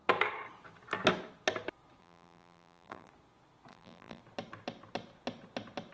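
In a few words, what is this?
bolts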